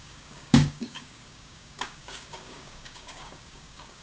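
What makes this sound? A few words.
spray bottle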